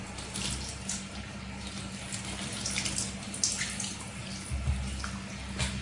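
Water splashing and dripping as it is poured from a plastic dipper over a wet baby monkey, over a steady low hum. A couple of soft thumps come about four and a half and five and a half seconds in.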